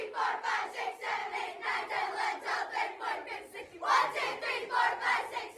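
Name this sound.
children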